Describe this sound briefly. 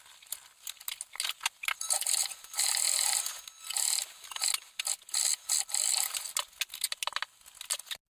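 An old sewing machine stitching cloth in short, stop-start runs, with the fabric rustling and scraping as it is fed and turned under the presser foot.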